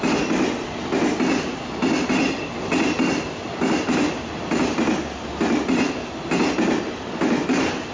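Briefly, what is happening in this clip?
A long freight train of container flatcars passing close by.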